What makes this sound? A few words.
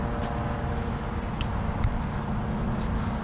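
engine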